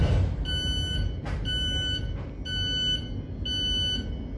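Thameslink train's door alert beeping five times, each beep about half a second long and about one a second, as the doors open at a station stop. A short rush of noise comes with the first beep.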